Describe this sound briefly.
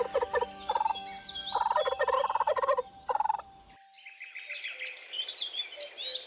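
Turkeys gobbling, with repeated rattling bursts from several birds one after another.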